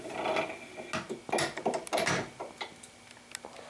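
Light clicks, taps and rustles of handling as a large plastic spool of fishing line is slid onto a metal bolt and bushing on a wooden spooling station: a few separate knocks spread over the seconds.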